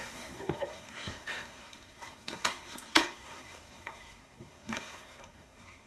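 Paper and packaging being handled: rustling and crinkling as cards and a paper treat bag come out of a cardboard box, with scattered light clicks and taps, the sharpest about three seconds in.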